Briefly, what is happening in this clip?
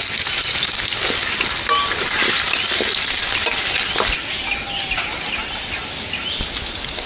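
Food sizzling and spitting in hot oil in a steel wok, with a spatula stirring and scraping against the metal. The sizzle rises and drops abruptly several times.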